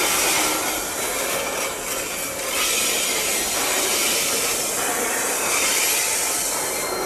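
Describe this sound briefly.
Loaded steel coal wagons of a long freight train rolling slowly past close by, their wheels grinding and squealing on the rails.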